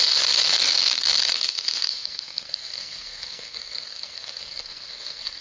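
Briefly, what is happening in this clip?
World of Wonders ground fountain fireworks spraying sparks with a loud, steady hiss.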